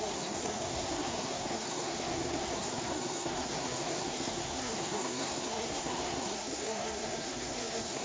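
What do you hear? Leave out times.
Mountain stream cascading over granite boulders and rock slabs: a steady, unbroken rush of white water.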